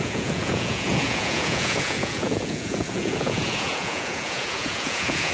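Ocean surf breaking and washing up the beach, a steady rush, with wind blowing across the microphone.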